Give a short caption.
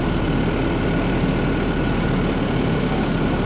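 New Way automated side-loader garbage truck running, with the packer compacting a futon in the hopper.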